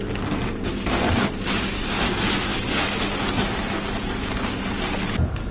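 Thin plastic bag crinkling and rustling as it is handled and its contents taken out, starting about half a second in and cutting off abruptly near the end.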